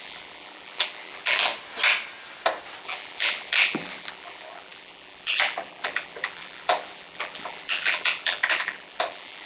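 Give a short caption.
Irregular sharp metallic clicks and taps from a wrench on a bolt.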